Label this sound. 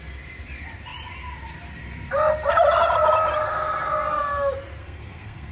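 rooster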